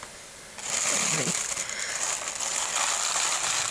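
Packing paper rustling and crinkling as hands dig an item out of the box: orange tissue paper and honeycomb kraft paper wrap being pushed aside and pulled. It starts about a second in and goes on as a steady crackly rustle.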